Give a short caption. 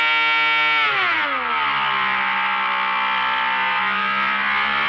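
Seamaster model aircraft's motor and propeller running with a steady whine, heard up close through the onboard FPV camera. Its pitch dips briefly early on.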